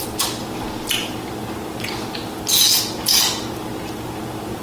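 Seafood shells being cracked and broken apart by hand: a couple of sharp clicks, then two louder short crunching cracks about three seconds in.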